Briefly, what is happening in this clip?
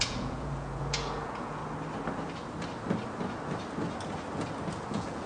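Work noises under a car.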